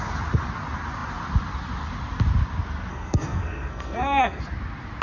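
A few dull thuds of a football being kicked on grass, the loudest about three seconds in, over steady wind on the microphone. A man shouts a short call near the end.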